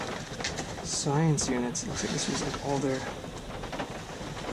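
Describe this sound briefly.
Old papers and letters rustling and crackling as a hand leafs through a cardboard box of them. A few short, low, rising-and-falling calls sound now and then.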